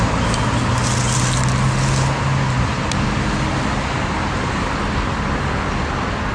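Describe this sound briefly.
Slow freight train wagons rolling past on the rails: a steady rumble with a low hum and a few sharp clicks.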